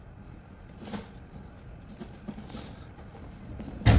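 Light rustling and scraping of a pleated media filter sliding along the metal tracks of a sheet-metal filter cabinet, with a few soft clicks. A louder knock comes right at the end.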